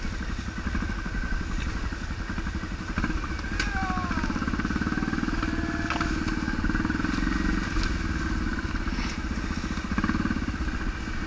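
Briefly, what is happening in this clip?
ATV engine running off-road.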